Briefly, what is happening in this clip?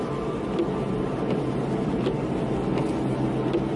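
Steady road and engine noise inside a car driving on a wet road.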